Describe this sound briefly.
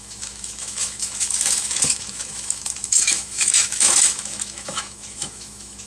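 Clear plastic bags holding plastic model-kit sprues crinkling and rustling as they are handled.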